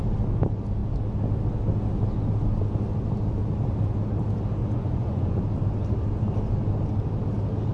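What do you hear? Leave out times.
Steady low rumble of wind buffeting the camera microphone, over the background noise of an outdoor show-jumping arena, with a faint voice now and then.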